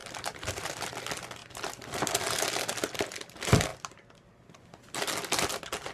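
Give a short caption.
Candy packaging crinkling and rustling as it is handled, in long bouts broken by short pauses.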